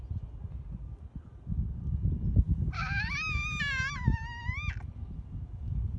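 A toddler's high-pitched squeal lasting about two seconds, starting about halfway through and wavering up and down in pitch. Low rumbling wind noise on the microphone runs underneath.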